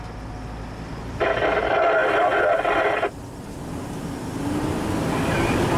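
Fire engine running on an emergency run, heard from the cab, with engine and road noise. About a second in, a steady horn blast lasts nearly two seconds and cuts off sharply. After that the engine noise builds steadily.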